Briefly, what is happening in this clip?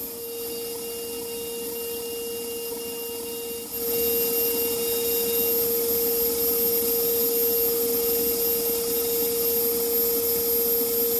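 CNC milling machine cutting a metal sphere under flood coolant: a steady high whine from the spinning cutter over the hiss and spatter of the coolant spray.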